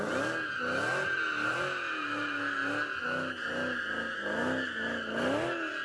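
Shelby GT500's supercharged V8 doing a burnout. The rear tires squeal steadily while the engine revs rise and fall again and again. It starts suddenly.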